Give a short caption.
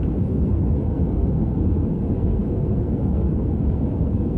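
Jet airliner's engines and airflow heard from inside the passenger cabin during the climb after takeoff: a steady, low-pitched noise that holds an even level throughout.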